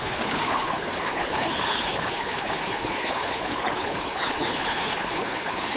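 River water rushing over a shallow, stony riffle: a steady even rush.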